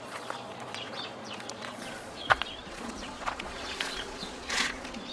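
Small birds chirping and twittering in short calls, with scattered clicks and one sharp tap about two and a half seconds in.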